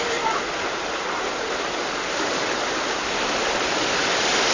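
Small sea waves breaking and washing over shoreline rocks: a steady, soft hiss of surf that swells a little near the end.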